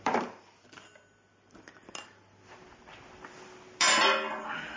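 Hard objects knocking and clattering as they are handled and set down. There is a sharp knock about half a second in, then a few light clicks, then a louder clatter a little past three and a half seconds in with a short ringing tail.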